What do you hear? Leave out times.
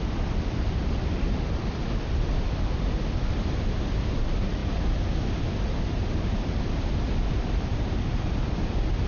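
Steady rush of turbulent, foaming water churning through a spillway.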